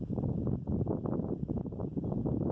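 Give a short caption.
Strong wind buffeting the microphone: loud, gusty noise that rises and falls irregularly.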